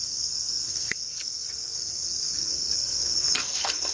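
A machete slicing through a free-standing, water-filled plastic bottle near the end: a quick slash with a spray of water, which comes out as a clean cut. Under it runs a steady high chorus of crickets, with a single click about a second in.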